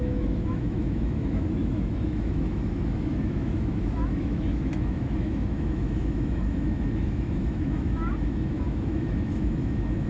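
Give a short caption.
Steady interior cabin noise of an Airbus A320-214 jet airliner in descent: a loud, even, low rush of airflow and CFM56 turbofan engine noise.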